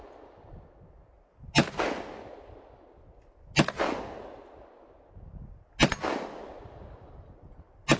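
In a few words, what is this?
pistol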